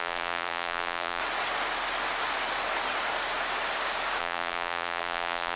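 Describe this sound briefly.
Steady, heavy rain falling on foliage and wet ground.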